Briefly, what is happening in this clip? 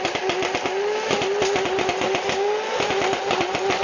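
Nerf Rival Nemesis firing full-auto on a 3S LiPo: a steady, high flywheel-motor whine that dips slightly in pitch now and then, over a rapid clatter of the pusher, the belt feeder and balls leaving the blaster.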